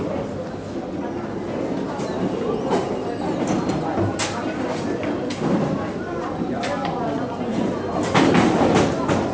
koeln airport, security check - koeln-bonn airport, security check
recorded july 18, 2008.